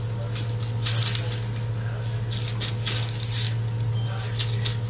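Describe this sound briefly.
Soft, irregular rustling and scratching of baking paper and fingers on dough as the edge of a rolled dough round is pinched and crimped shut, over a steady low hum.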